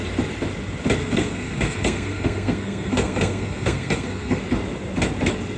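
Toei Asakusa Line 5500 series electric train pulling out of the station. Its wheels click over the rail joints in quick pairs every couple of seconds over a steady low hum.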